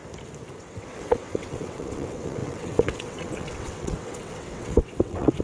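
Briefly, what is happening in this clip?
Night thunderstorm heard through a phone wrapped in a sock at a window.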